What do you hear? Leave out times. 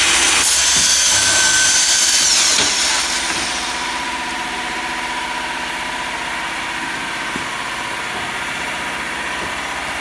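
Holztek Z42 two-row multiple boring machine drilling holes in a particleboard panel.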